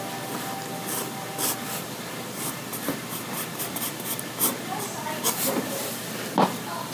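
Pencil drawing on sketchbook paper: faint, short scratching strokes. Near the end comes a single sharp knock.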